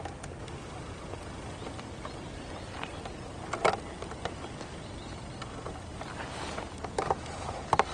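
Handling noise from a hand-held camera being moved: scattered light knocks and clicks over a faint steady background, the loudest about three and a half seconds in and a few more close together near the end.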